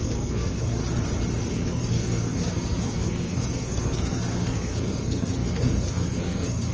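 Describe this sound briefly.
Steady rain falling, with scattered drips and patters.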